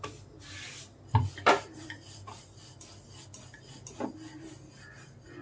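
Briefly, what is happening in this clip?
Wooden rolling pin rolling dough out on a wooden board: a soft rubbing.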